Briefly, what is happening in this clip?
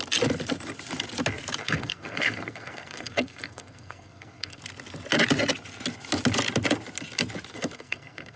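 Hard plastic centre console trim of a 2012 Kia Optima being pried and pulled loose by hand: irregular clicks, knocks and rattles of plastic clips, panels and connectors.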